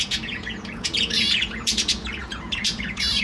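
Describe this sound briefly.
A mixed flock of budgerigars and zebra finches calling.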